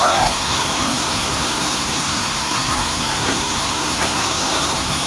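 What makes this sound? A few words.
wild dog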